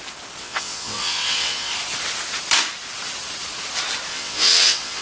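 Clothes being handled: light rustling, a sharp click near the middle, and a loud swish of fabric near the end.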